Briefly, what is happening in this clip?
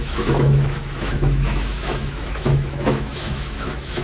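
Paper towel rubbing over a mirror's glass, wiping off glass cleaner, faint, with a few soft knocks along the way.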